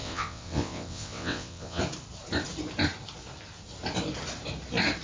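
Wild boar grunting: a string of short grunts, the loudest near the end.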